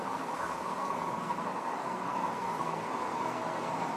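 Steady, even outdoor background noise with a constant hum, no single event standing out.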